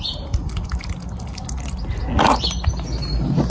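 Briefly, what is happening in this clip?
Hot water poured from a kettle onto a pump's rubber outlet hose, with small handling clicks throughout and a few faint bird chirps.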